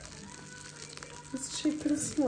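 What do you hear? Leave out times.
A glass roasting dish being handled on a wooden board.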